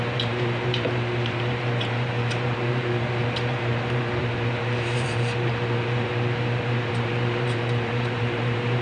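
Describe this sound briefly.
A steady low motor hum runs under faint, scattered clicks of a man eating rice by hand from a plate.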